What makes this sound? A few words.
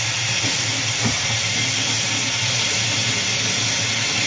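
water tap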